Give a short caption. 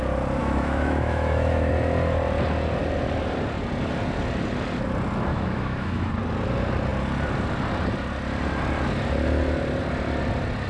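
Dirt bike engine running at riding speed.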